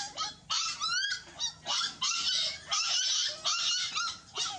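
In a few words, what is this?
dog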